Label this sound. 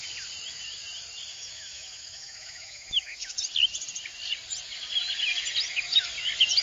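bird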